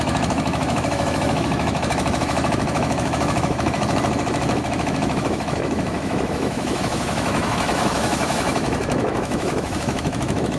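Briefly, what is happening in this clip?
Engine of a narrow wooden long-tail boat running steadily at cruising speed, heard from on board as a constant drone.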